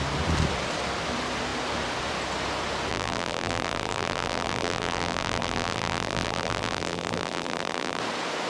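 Steady, even rushing noise with a brief low thump about half a second in.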